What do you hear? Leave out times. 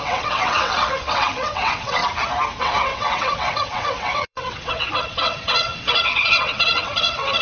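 A flock of flamingos honking, with many calls overlapping.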